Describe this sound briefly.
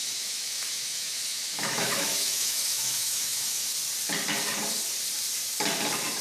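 Beef cubes, onion and carrot sizzling steadily in a wok over a gas flame.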